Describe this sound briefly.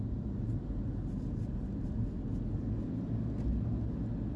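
Steady low rumble of a car driving on a wet road, heard from inside the cabin: engine and tyre noise.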